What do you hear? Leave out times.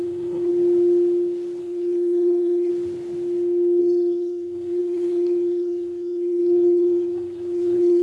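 Singing-bowl drone from a sound-bath track.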